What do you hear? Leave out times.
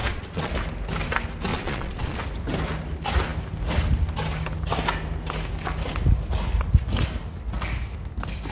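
Footsteps crunching and scuffing along a gravel and paved towpath as a small group walks into a concrete underpass, over a steady low rumble.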